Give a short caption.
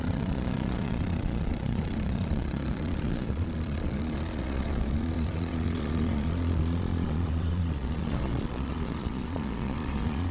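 Briggs & Stratton LO206 single-cylinder four-stroke kart engines running at racing speed, their pitch rising and falling as the karts slow for corners and accelerate out of them.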